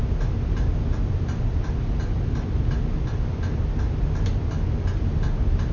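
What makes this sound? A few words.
ticking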